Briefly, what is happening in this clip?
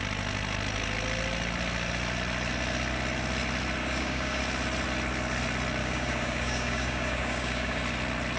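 Allis-Chalmers D19 diesel tractor engine running steadily under heavy load as it drives a PTO dynamometer in a horsepower test.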